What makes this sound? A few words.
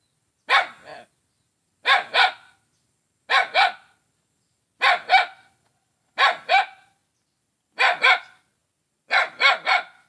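dog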